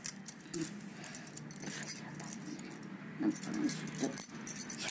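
Cardboard shipping box being opened by hand: flaps rustling and scraping, with paper crinkling inside, in a run of short crackly noises.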